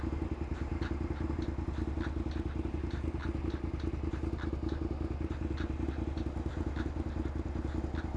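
Suzuki SV650's V-twin engine idling steadily while the motorcycle stands still, heard close up from the rider's seat.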